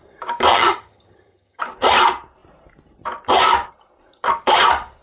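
A saw file stroked by hand across the steel teeth of a crosscut hand saw, sharpening the teeth at a set fleam and rake. About five separate file strokes, a little over a second apart.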